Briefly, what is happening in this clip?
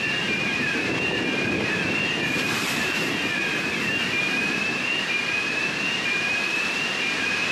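A VL80S electric locomotive and its passenger train approaching from a distance, heard as a steady rumbling noise.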